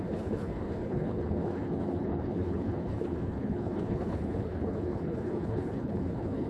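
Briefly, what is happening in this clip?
Steady road and engine noise of a car cruising at about 35 mph, heard from inside the cabin.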